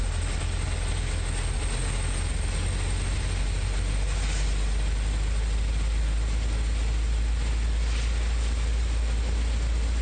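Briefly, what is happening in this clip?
Truck engine running steadily under way, heard from inside the cab as a loud, unbroken low rumble.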